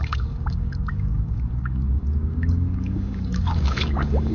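Hands and a landing net moving in shallow river water: scattered small splashes, drips and trickles over a steady low rumble.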